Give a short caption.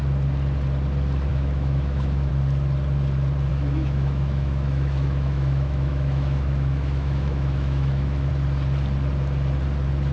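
Boat engine running steadily at cruising speed, heard from aboard as a low, even drone over the rush of water.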